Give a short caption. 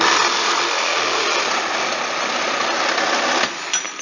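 Milwaukee M18 cordless reciprocating saw cutting into the steel frame of an ATV.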